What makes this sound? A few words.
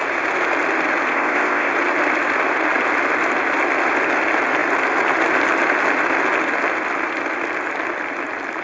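crowd chatter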